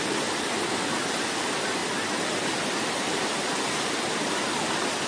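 Waterfall: white water rushing steadily over rock slabs and around a boulder.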